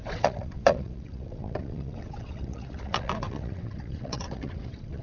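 Steady low wind noise and water slapping against a boat hull, with several sharp splashes, two loud ones about half a second apart near the start and more around three and four seconds in, as a hooked pike thrashes at the surface and is scooped into a landing net.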